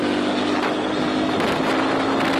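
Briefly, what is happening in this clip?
Dirt bike engine running while riding, its note shifting up and down with the throttle, with wind rushing over the microphone.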